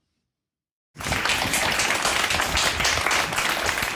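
Applause: many hands clapping fast and densely. It starts abruptly about a second in, after a moment of silence.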